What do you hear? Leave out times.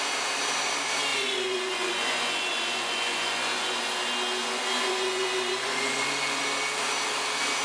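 DeWalt DW735 thickness planer with a spiral cutterhead switching on abruptly and running at full speed.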